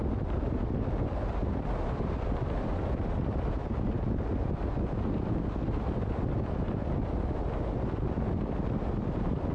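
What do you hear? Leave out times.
Steady wind buffeting the microphone at sea, a continuous low rumble, with the sea washing beneath it.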